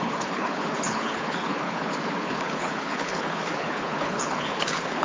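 Steller's jays feeding at a wooden seed feeder: scattered light taps and clicks of pecking and landing over a steady outdoor hiss, with a few short, faint, high bird chirps.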